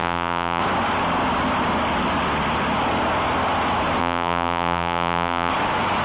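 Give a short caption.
A racing kart's Citroën flat-twin engine of the 602/652 class running hard, loud and steady, heard from the onboard camera with wind noise over it.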